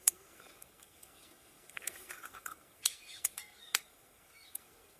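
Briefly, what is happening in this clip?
Eggs cracked open one after another with a kitchen knife: sharp, irregular taps of the steel blade on eggshell. Birds chirp in the background.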